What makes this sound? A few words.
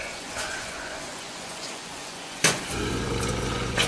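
creature growl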